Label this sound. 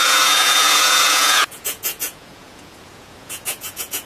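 hairspray can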